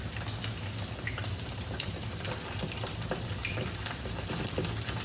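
Plantain slices frying in coconut oil in a skillet: a faint, steady sizzle with scattered small crackles and pops.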